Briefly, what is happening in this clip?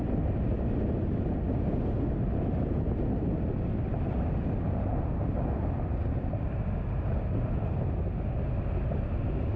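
Steady road and engine noise of a car driving at night.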